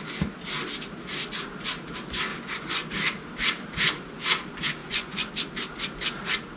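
Fingertips rubbing sawdust into a glue-filled crack in a Leyland cypress bowl: faint, dry rubbing strokes, about three a second, getting quicker in the second half.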